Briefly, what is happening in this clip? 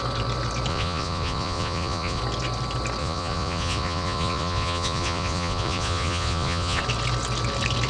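Lumpia-wrapped shrimp rolls shallow-frying in hot cooking oil over low heat: a steady sizzle with fine, continuous crackling.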